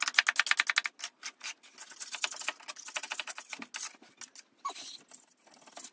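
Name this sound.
wallpaper scraper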